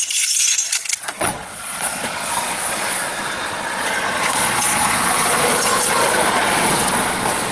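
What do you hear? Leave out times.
Scattered clicks and knocks.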